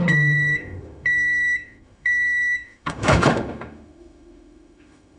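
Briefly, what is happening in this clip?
Microwave oven ending its cycle.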